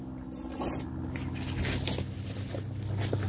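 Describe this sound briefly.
Footsteps crunching and rustling through dry dead branches and brush as a person walks out carrying a bag, with irregular snaps and crackles.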